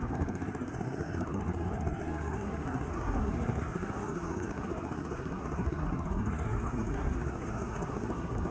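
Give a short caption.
Loud, steady wind rumble on an exposed camera microphone, mixed with road noise from traffic on the bridge.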